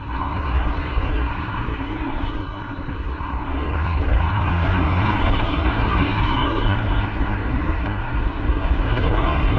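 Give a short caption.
Motorcycle running under way, its engine and road noise continuous.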